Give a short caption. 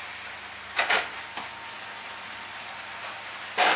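A spatula stirring pasta in a frying pan.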